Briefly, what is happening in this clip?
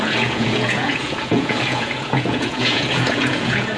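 Thick meat curry bubbling in a metal cooking pot as a wooden spatula stirs it, with a few sharp knocks of the spatula against the pot.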